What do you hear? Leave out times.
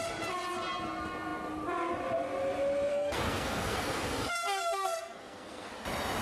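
Two-tone horns of French electric locomotives sounding series of short blasts that alternate between a low and a high note, with some longer held notes, over the noise of trains passing.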